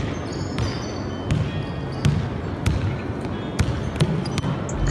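Basketball dribbled on a gym floor during one-on-one play: sharp bounces at uneven spacing, about one every half second to second, ringing in a large hall, with a few short high sneaker squeaks.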